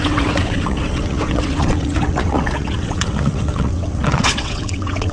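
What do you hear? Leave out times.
A hooked fish splashing and thrashing at the water's surface as it is reeled in toward the bank, heard as a run of small splashes and ticks.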